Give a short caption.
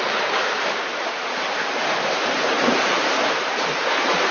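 Small sea waves washing against shoreline rocks: a steady wash of water that swells and eases a little, with some wind on the microphone.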